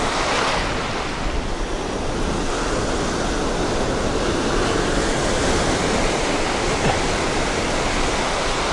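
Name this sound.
ocean waves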